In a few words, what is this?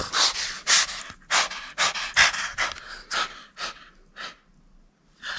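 dog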